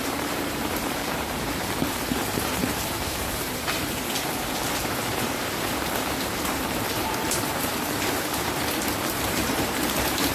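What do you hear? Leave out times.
Steady rain falling on the paving and hard surfaces of a narrow alley, with scattered sharp drips and ticks.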